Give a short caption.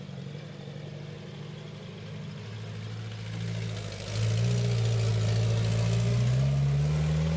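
Series 3 Land Rover engine running as the pickup climbs a grassy hill, its pitch rising and falling with the throttle.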